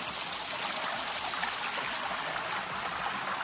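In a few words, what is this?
waterfall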